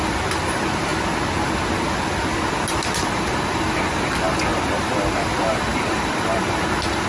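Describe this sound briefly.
Airliner flight-deck noise while taxiing: a steady hum of engines and air systems.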